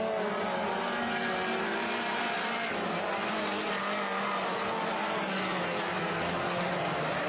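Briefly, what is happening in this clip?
Several four-cylinder WISSOTA Mod 4 dirt-track race car engines running together around the oval. Their overlapping engine notes rise and fall as the cars accelerate and lift through the turns.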